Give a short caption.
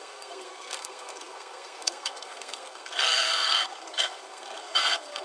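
Industrial sewing machine running in short stitching runs.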